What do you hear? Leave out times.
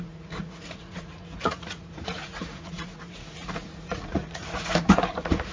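Cardboard packaging and a plastic bag being handled: rustling, scraping and light knocks.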